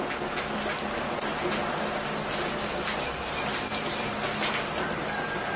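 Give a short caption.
A steady stream of water from a watering can falling on a Portulacaria afra bonsai forest, splashing on the leaves, rocks and gravel soil in the pot. It is rinsing off a soap-and-water spray.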